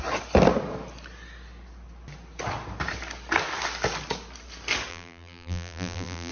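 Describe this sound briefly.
Cardboard packaging and paper being handled: intermittent rustling and scraping with a few sharper knocks.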